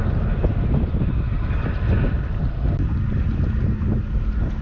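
Wind buffeting the microphone, a steady low rumble, with water lapping against the boat's hull.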